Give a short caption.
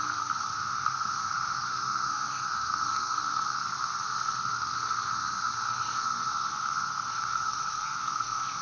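Chorus of 17-year periodical cicadas: a steady, unbroken drone of many insects calling together.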